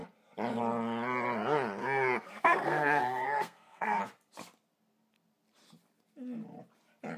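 Dogs play-fighting, making long, drawn-out growling moans whose pitch wavers up and down for about four seconds, then a short one, a pause, and a few shorter growls near the end.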